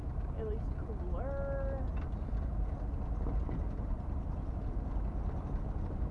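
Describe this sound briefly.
Low, steady rumble of a 1977 Jeep Cherokee driving slowly down a rough dirt track, heard from inside the cab.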